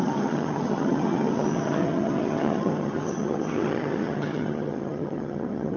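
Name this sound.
subway train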